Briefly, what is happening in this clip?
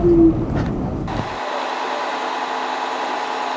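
New York City Subway A train rumbling on the rails.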